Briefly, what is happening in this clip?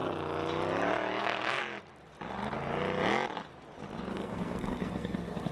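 Formula Offroad hill-climb cars' high-powered engines revving hard at full throttle up a steep dirt slope, the pitch rising and falling as the revs swing.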